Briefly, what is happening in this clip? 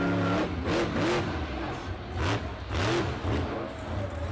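Monster truck engine revving hard, its pitch repeatedly rising and falling over a steady low drone.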